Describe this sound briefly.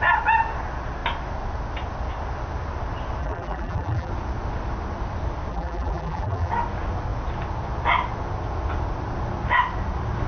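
Dog barking in short, sharp single barks.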